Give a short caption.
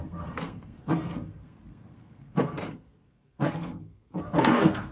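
An irregular run of short clunks and rattles from the HP DeskJet 2710e inkjet printer's mechanism, with its power light blinking.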